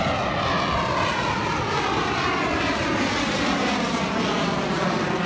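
Fighter jet's engines after a low pass: a loud, steady jet rush whose pitch slowly falls as the jet climbs away.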